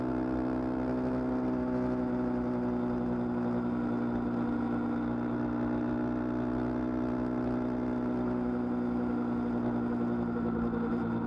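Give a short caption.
Onboard sound of a road vehicle's engine accelerating through the gears.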